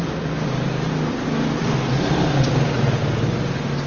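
A steady, low mechanical hum from a running motor or machine, with a few sustained low tones over a background rush.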